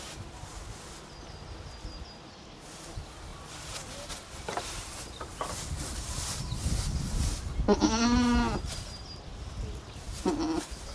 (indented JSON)
{
  "title": "Võnnu Parish, Tartu County, Estonia - Animal farm, goats",
  "date": "2013-05-31 11:11:00",
  "description": "visiting the animal farm with the kids",
  "latitude": "58.31",
  "longitude": "27.08",
  "altitude": "47",
  "timezone": "Europe/Tallinn"
}